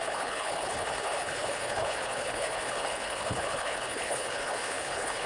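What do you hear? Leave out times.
Film projector running with a steady whir and a fast, even clatter of the film mechanism.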